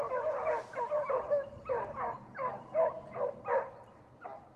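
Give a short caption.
A pack of beagles and other scent hounds baying in chorus, many voices overlapping.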